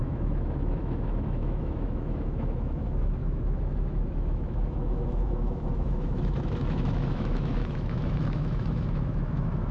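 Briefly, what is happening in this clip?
Automatic car wash tunnel heard from inside the car: water and foam spraying against the body over a steady rumble of machinery.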